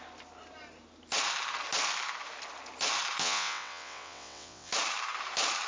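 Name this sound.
gunshot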